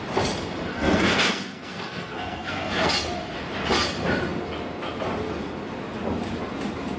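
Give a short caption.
HB-E300 series hybrid train running along the line: a steady rumble of the train in motion, broken by irregular clatters of the wheels over rail joints.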